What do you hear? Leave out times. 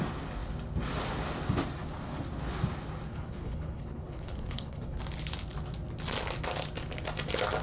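Foil trading-card pack wrappers crinkling while cards are slid and handled, in irregular bursts with a few sharp clicks.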